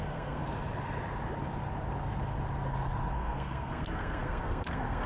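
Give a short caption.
Steady rushing outdoor noise of wind and choppy tidal water.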